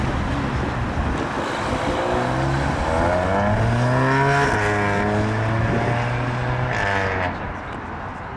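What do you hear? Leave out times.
Tuned Volkswagen and Audi cars accelerating away one after another. Each engine's note climbs with the revs and drops at gear changes.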